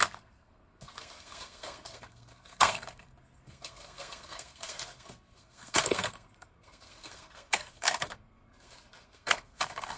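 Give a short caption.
Plastic-and-cardboard blister packs of lip balm rustling and crinkling as they are shuffled by hand in a pile.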